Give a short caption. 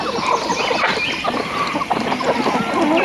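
A mixed flock of chickens clucking and calling as they forage, in short scattered calls.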